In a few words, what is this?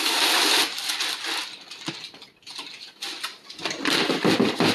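pouring oats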